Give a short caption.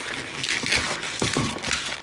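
Latex modelling balloon squeaking and rubbing in the hands as it is handled and twisted, in many short irregular squeaks.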